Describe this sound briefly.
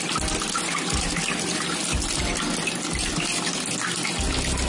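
Water splashing and dripping steadily in a small homemade cement tabletop waterfall fountain.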